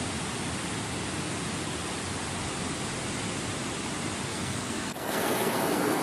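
Flooded river rushing over rocks, a steady rush of water. About five seconds in it changes to a louder rush of muddy floodwater.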